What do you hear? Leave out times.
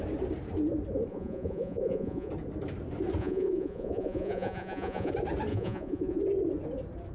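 Tippler pigeons cooing over and over, a run of low rising-and-falling coos from several birds.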